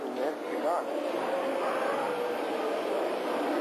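Indistinct voices over a loud, steady background noise, with a few short rising and falling voice sounds in the first second.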